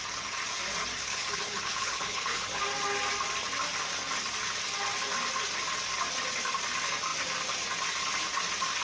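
Hot cooking oil sizzling steadily in a wok.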